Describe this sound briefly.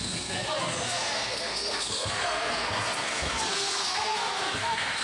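Basketball game sounds in a gym: a basketball bouncing on the hardwood court under steady, indistinct shouting and chatter from players and spectators, with echo from the large hall.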